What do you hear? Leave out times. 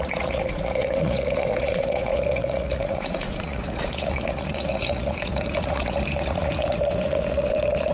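Water being poured onto coffee in a coffee strainer, with the brewed coffee trickling into the vessel below. A steady filling tone rises slowly in pitch and grows louder as the vessel fills.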